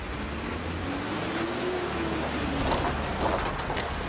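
Police vehicles driving in: a steady, loud engine and tyre rumble, with a faint tone that rises and falls once in the first half.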